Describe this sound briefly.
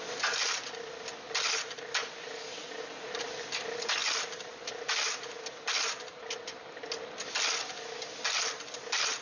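Graphotype embossing machine being typed on: its motor hums steadily while each keystroke stamps a letter into a metal plate with a sharp clunk, about a dozen strikes at an uneven pace.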